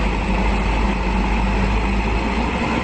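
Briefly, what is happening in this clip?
Mitsubishi Fuso dump truck's diesel engine running steadily while the hydraulic tipper raises the bed.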